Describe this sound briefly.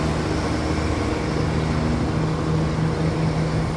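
East Midlands Railway Class 170 Turbostar diesel multiple unit pulling away.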